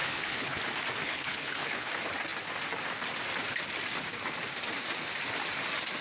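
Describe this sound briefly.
Hail and heavy rain pelting pavement and parked vehicles in a dense, steady hiss.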